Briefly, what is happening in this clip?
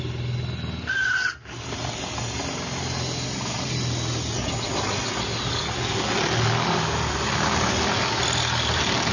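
Cordless drill with a half-inch bit boring through the wall of an old drinks fridge, the motor running steadily under load.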